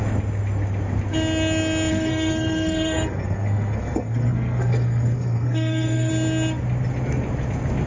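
Bus horn sounding twice, a long blast of about two seconds and then a shorter one of about a second, over the steady hum of the Volvo 8400 city bus's diesel engine, which steps up in pitch about halfway through.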